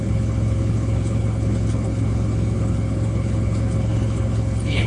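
Semi truck's diesel engine idling steadily, heard from inside the cab as an even low hum. A brief short noise sounds about four and a half seconds in.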